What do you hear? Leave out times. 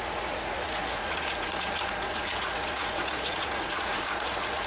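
A plastic straw stirring fizzing powdered cola in a small thin plastic cup.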